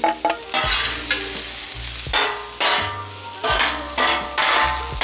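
Diced celery, red bell pepper and okra sizzling on a hot oiled flat-top griddle, with a series of sharp scrapes and taps of a metal spatula on the griddle surface.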